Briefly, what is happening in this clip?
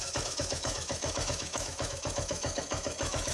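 Honda Mega Pro 160's single-cylinder air-cooled four-stroke engine idling in a fast, even pulse, with a knock that the owner puts down to the idle being set too low.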